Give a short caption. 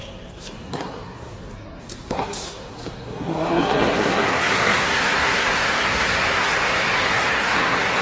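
A tennis rally on an indoor hard court: a run of sharp racket strikes and ball bounces in an echoing hall.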